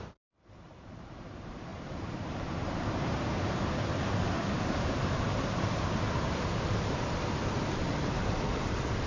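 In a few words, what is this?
noise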